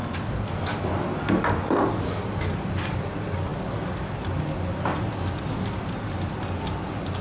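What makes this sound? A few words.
compression tester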